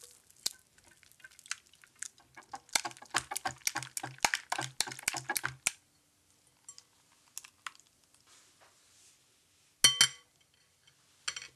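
Wire balloon whisk beating an egg and honey mixture in a glass bowl, its wires ticking rapidly against the glass, fastest from about two and a half to five and a half seconds in. Near the end, one loud ringing clink of metal on the glass bowl, then a lighter knock.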